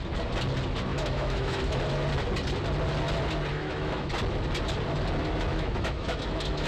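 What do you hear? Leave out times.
Mitsubishi Lancer Evolution IX rally car's turbocharged four-cylinder engine, heard from inside the cabin, repeatedly rising and falling in pitch as it accelerates and shifts gears at speed on gravel. Stones clatter against the car throughout.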